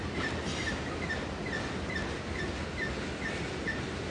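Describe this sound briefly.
Long mixed freight train of autoracks, covered hoppers, tank cars and boxcars rolling steadily past, with continuous wheel and rail noise.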